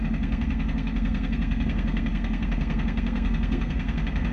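A steady low engine drone, unbroken and even in level.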